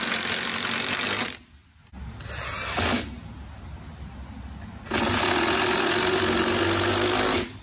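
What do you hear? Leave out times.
Cordless drill driving screws to fasten wooden runners onto the frame of a rabbit tractor.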